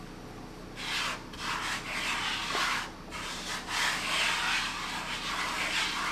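Plastic bag of flour rustling and crinkling as hands reach into it. The rustling starts about a second in and goes on in bouts with a few short pauses.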